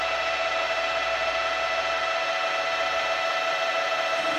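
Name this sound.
metal lathe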